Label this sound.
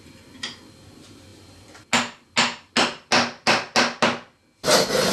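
hand saw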